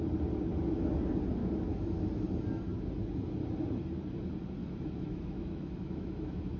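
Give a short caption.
Running noise of a rail vehicle heard from on board: a continuous rumble of wheels on track with a low steady hum.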